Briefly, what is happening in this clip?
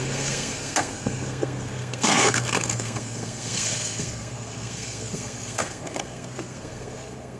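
Snow shovel scraping and chopping snow on wooden deck steps, in a series of short bursts.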